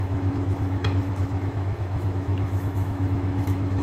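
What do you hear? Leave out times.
Steady low hum, with a few faint soft clicks and wet squishes as whole raw fish are picked up and handled on a ceramic plate.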